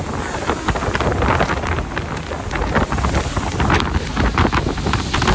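Strong wind buffeting the phone's microphone on a ship's open deck: a loud, irregular rumble that swells in gusts.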